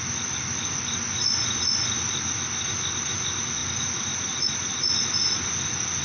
Soundscapes > Nature
Raleigh Night
Likely recorded with my laptop microphone. Something gentle, but relatively lo-fi. Sounds of nature from outside my window! Crickets and other critters making sounds out in the forest. Cut to loop.
ambiance, crickets, field-recording, forest, insects, nature, night, outdoors, soundscape, summer